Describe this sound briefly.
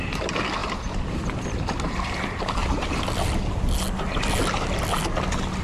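A hooked sheepshead splashing and thrashing at the surface beside a kayak.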